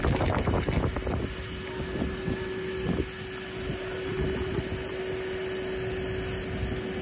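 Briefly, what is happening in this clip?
Turntable ladder fire appliance running at the scene.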